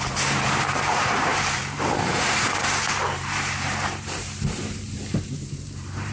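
Soapy HDX sponge squeezed and worked through thick suds: wet squishing with the fizzy crackle of foam, easing off after about four seconds, with two soft wet pops near the end.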